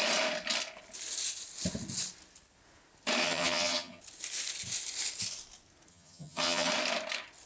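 Handfuls of dried alder cones dropped into a large, mostly empty stainless steel stockpot: three loud clattering pours about three seconds apart, the pot ringing under each one.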